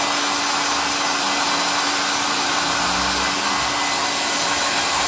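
Hand-held hair dryer running steadily, a constant rush of blown air with a low motor hum, drying wet hair.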